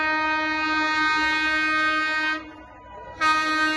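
Electric locomotive horn sounding a long, steady single-note blast that stops about two and a half seconds in, then sounds again after a short pause near the end.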